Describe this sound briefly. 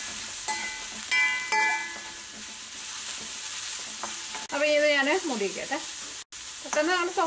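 A metal spoon stirring and scraping chopped vegetables frying in a steel kadai. The spoon squeaks against the pan in repeated wavering squeals, over a steady sizzle.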